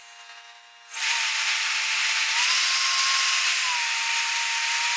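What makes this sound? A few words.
magnetic drill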